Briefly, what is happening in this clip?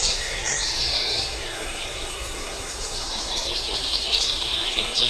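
Birdsong ambience: many small birds chirping and trilling over a steady outdoor hiss.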